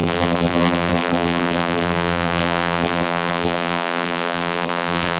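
Ocean surf: a steady rush of breaking waves and washing water.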